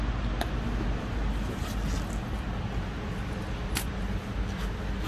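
Low, steady rumble of street traffic, with a few brief clicks.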